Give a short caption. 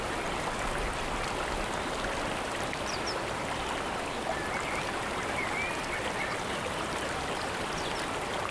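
Fast-flowing mountain stream water rushing steadily, with faint short bird chirps at times.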